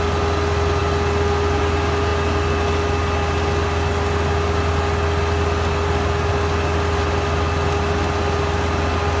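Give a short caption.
Massey Ferguson 385's four-cylinder diesel engine running at steady working speed under load, powering a tractor-drawn potato digger, with a constant whine over the engine note.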